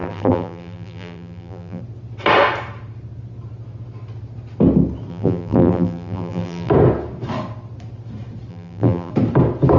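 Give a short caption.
Wooden parts of a printing press, the bed block and press bed, being set in place and fitted together: a series of separate wooden knocks and clunks.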